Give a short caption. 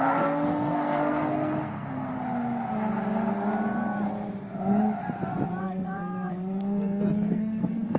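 Nissan 350Z's 3.5-litre V6 drifting, the revs rising and falling as the throttle is worked through the corner.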